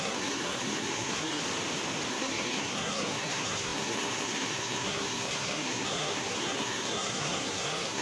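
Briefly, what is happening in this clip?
Fast, muddy river rushing through rocky rapids: a steady, loud rush of water.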